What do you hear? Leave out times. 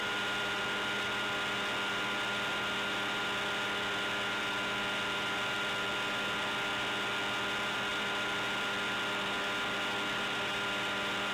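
Electric motor and propeller of a radio-controlled model plane, heard from its onboard camera, running steadily at one pitch in cruise.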